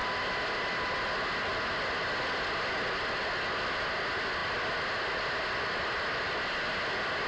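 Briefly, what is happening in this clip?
Radio static: a steady, even hiss with faint whistling tones in it.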